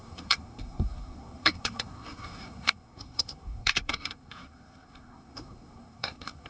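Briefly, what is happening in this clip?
Brass .303 British cartridges being pressed one by one into a Lewis gun pan magazine: irregular sharp metallic clicks and light rattles as the rounds go into place, with a couple of duller knocks against the tabletop.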